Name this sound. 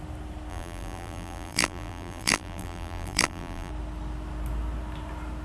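computer mouse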